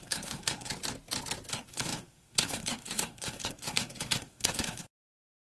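Typewriter keys typing rapidly, a dense run of clacks with a brief pause about halfway through, stopping abruptly a little over four and a half seconds in.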